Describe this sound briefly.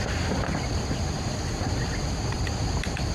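Steady high drone of insects, with a few sharp clicks from the air rifle being handled.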